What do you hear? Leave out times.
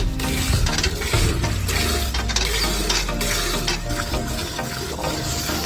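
Milk squirting in rhythmic jets into a steel bucket as a water buffalo is milked by hand.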